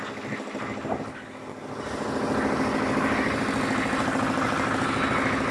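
An engine running steadily, growing louder about one and a half seconds in and then holding level.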